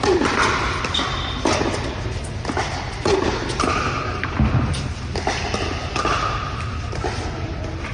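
Tennis rally on an indoor hard court: sharp pops of the ball off the racket strings and its bounces on the court, every second or two, thinning out in the second half.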